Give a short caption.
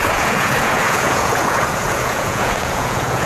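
Wind buffeting the microphone over the sea washing against the shore, a steady rushing noise that swells and eases, with a few scattered faint clicks.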